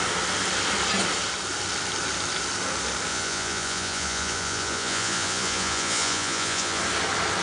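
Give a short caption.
Hot oil sizzling steadily as batter on a rosette iron deep-fries into a rosette waffle.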